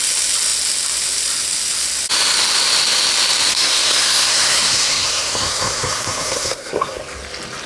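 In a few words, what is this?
sizzling meat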